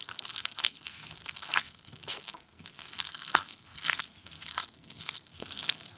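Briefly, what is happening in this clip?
A wooden spoon stirring and mashing rice mixed with cockle sauce and sesame oil in a ceramic bowl.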